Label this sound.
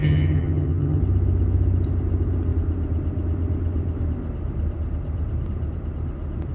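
car engine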